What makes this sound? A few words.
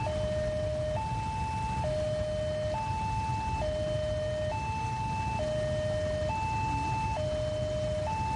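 level crossing alarm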